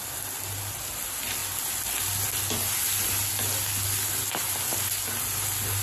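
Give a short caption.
Chopped onions hitting hot oil in a nonstick wok.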